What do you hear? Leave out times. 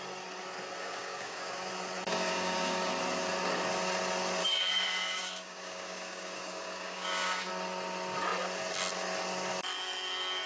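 Jointer running with a steady hum while its spinning cutterhead planes a rough wooden beam.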